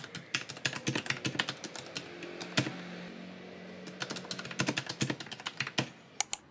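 Typing on a mechanical keyboard: quick runs of key clacks with a brief lull about halfway, ending in two sharp clacks before the typing stops.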